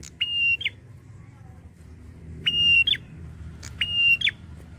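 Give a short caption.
Tailorbird calling.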